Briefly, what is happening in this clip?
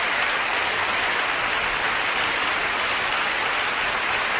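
Ballet audience applauding, a dense and steady clapping that holds at an even level.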